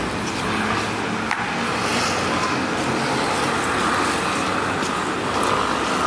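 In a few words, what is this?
outdoor ambience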